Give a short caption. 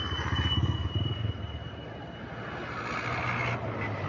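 Road traffic: vehicles passing.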